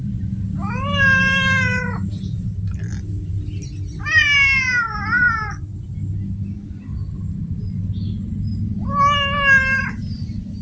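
A cat meowing three times, each a drawn-out call a few seconds apart; the second is the longest and breaks into two parts. A steady low hum runs underneath.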